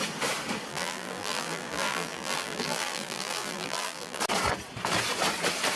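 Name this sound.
footsteps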